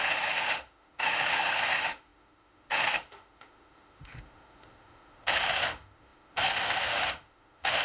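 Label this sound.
electric motor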